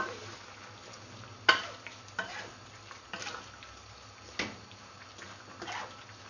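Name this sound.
spatula stirring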